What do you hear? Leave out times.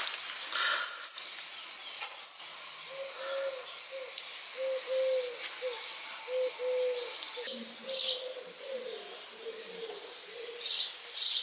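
Birds calling.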